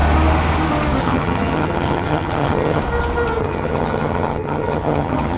Berlin: Vermessungspunkt Maybachufer / Bürknerstraße - Klangvermessung Kreuzkölln ::: 18.07.2011 ::: 18:23
Berlin, Germany, 18 July 2011